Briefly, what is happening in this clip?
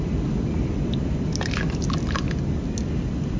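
Pot of seafood broth simmering.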